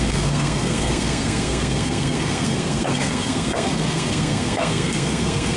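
A spatula stirring soaked sago and potato in a kadai, with a few short scrapes and taps of the spatula against the pan.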